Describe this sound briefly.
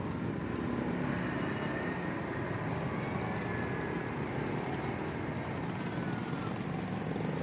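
Steady roadside street noise: passing traffic with indistinct voices nearby.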